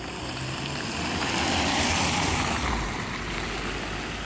Sound effects > Vehicles
car rain 10
engine, vehicle, rain, car